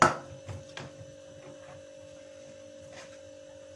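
A sharp metal clank of cookware about a quarter second in, then a few light taps and scrapes of a spoon stirring sauce in a frying pan, over a steady electrical hum.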